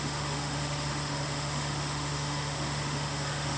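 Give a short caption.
Caterpillar C18 twin-turbo inline-six diesel power unit running steadily.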